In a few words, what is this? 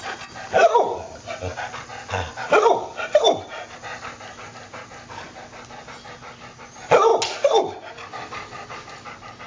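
dog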